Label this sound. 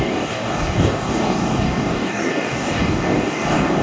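jet airliner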